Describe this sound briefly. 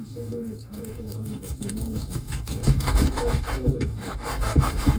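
Kitchen knife sawing through a slab of raw pork front leg on a wooden cutting board.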